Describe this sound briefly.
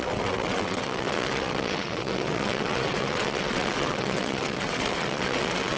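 Steady wind rushing over the microphone, mixed with the engine and road noise of a vehicle moving at speed.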